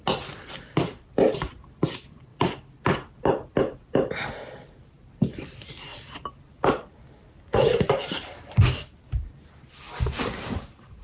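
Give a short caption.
Irregular knocks, clacks and scrapes as spoonfuls of soaked red lentils are tipped into a glass blender jar.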